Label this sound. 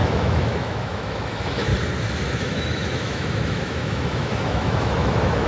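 ocean waves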